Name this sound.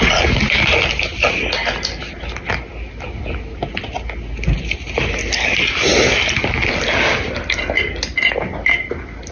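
chewing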